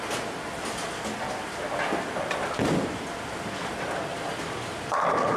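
Bowling alley sounds: a steady rumble of balls rolling and pins falling on the lanes, a low thud about two and a half seconds in, and a louder burst of noise near the end.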